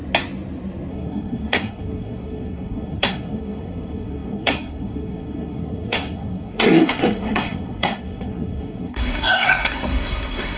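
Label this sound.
metronome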